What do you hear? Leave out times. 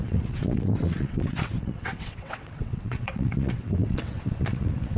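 Longboard wheels rolling on pavement.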